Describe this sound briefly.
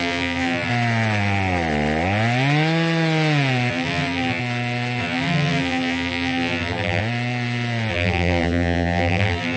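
Gasoline chainsaw cutting through a downed log at high revs.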